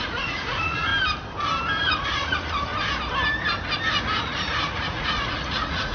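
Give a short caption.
A flock of gulls calling over one another in a dense, unbroken chorus of short cries.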